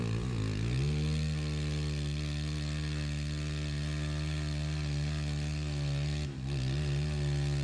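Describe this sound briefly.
A trials motorcycle engine running at a steady pitch.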